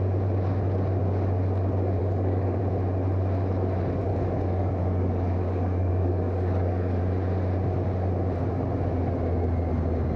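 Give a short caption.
Kawasaki Ninja 1000's inline-four engine running at steady road speed, heard from a helmet-mounted camera with wind noise.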